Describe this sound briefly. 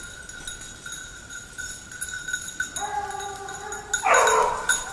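Petits bassets griffons vendéens baying in the distance.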